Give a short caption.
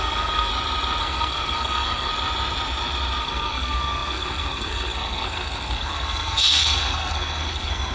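HO-scale Atlas Dash 8-40CW model locomotive with a freshly fitted motor on a test run: a steady motor and gear whine that rises in pitch as it speeds up and falls again as it slows.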